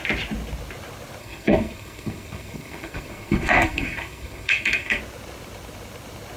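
Kitchen knife cutting through raw butternut squash and knocking on a plastic chopping board: two sharp knocks about two seconds apart, with lighter clicks and scraping of the squash pieces around them.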